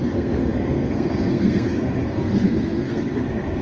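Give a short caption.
Freight cars of a BNSF manifest train (covered hoppers and boxcars) rolling past close by at speed: steady wheel-on-rail noise that holds at one level throughout.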